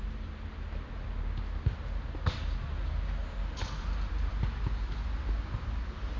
a reminder of the vibrant city
Deutschland, 8 May 2004, 17:00